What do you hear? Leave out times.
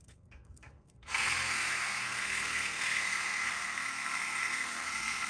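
Cordless reciprocating saw cutting into a car's steel exhaust pipe beside the catalytic converter.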